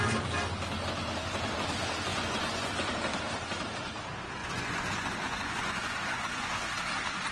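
A Pakistan Railways diesel locomotive passes close by, its engine pitch falling as it goes past. It is followed by passenger coaches rolling by with a steady, loud noise of wheels on rail.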